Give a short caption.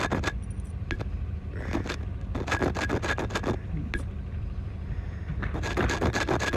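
Fingers scraping and rubbing in sand as miniature model cauliflowers are pulled up from a toy garden bed, in repeated spells of scratchy sound. A few single sharp clinks come as pieces drop into a small steel bowl.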